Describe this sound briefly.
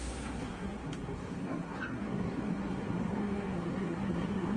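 GE Genesis diesel locomotives (Amtrak P42DC and P40DC) running right alongside, a steady engine drone with a constant hiss.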